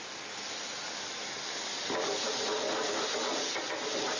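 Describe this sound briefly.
Ground chicken and diced potato sizzling steadily in oil in a nonstick pan.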